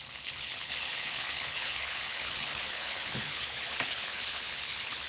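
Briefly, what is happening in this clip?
Chicken, onion and garlic frying in a hot nonstick pan as soy sauce is poured in.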